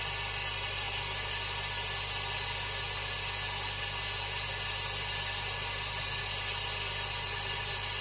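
Secoh JDK80 linear diaphragm air pump running steadily: an even low hum with a steady hiss over it.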